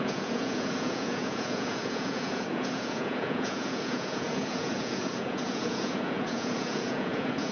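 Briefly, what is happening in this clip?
Compressed-air gravity-feed spray gun spraying paint in a steady hiss.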